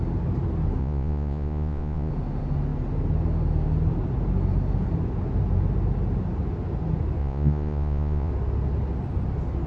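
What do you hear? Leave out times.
Lower-deck cabin sound of an Alexander Dennis Enviro500 double-decker bus driving in town traffic: a steady low engine and road drone with a few sharp knocks and rattles.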